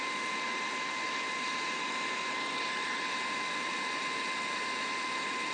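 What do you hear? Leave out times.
Hot-air rework station blowing steadily while desoldering a failed TDP158 redriver chip.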